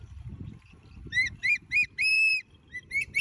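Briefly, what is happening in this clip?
An eagle calling: shrill, squealing notes that rise and fall, in quick runs of three to five, each run ending on a longer drawn-out note. There are four runs.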